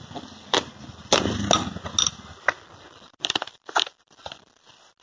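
Handling noise from a lavalier microphone cable being wound and tucked into a padded fabric pouch: a run of rustles and sharp clicks, loudest in the first half.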